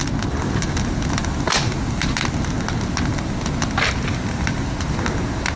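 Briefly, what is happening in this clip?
Wood campfire crackling: faint, irregular sharp pops.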